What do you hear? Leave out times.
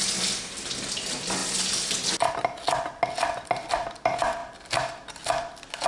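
Chef's knife chopping green onions on an end-grain wooden cutting board.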